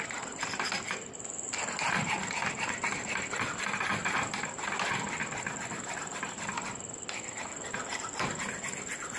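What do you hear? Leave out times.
Hand file rasping a wooden tool handle clamped in a bench vise, in repeated uneven scraping strokes.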